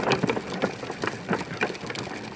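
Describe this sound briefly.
A wheeled plastic cooler being towed along a dirt trail, its wheels rattling and crunching over the ground along with footsteps.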